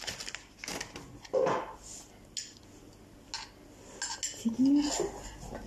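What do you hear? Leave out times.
Clinks and knocks of a spoon and a glass baby-food jar being handled: several separate sharp taps.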